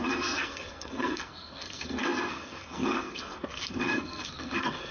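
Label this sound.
rice washing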